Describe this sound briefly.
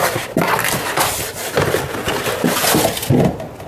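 Cardboard shipping box being handled and opened: flaps rustling and scraping, with a run of irregular knocks.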